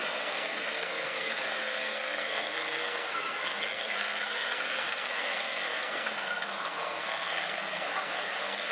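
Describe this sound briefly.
Several demolition-derby cars' engines running and revving together, their pitches rising and falling as the cars push and ram one another.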